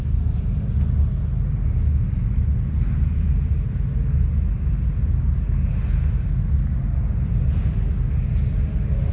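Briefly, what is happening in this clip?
Steady low rumble throughout.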